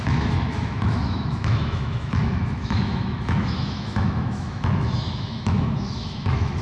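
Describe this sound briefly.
Basketball being dribbled on a concrete floor.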